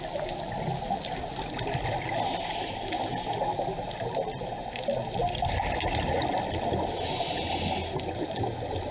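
Underwater sound on a coral reef: a steady, rough rush and gurgle of moving water, swelling a little past the middle, with scattered faint clicks.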